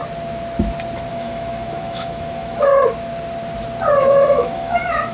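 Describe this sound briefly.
Kittens mewing.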